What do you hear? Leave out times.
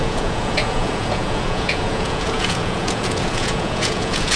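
Scattered sharp clicks and ticks over a steady background rumble, with a faint steady hum.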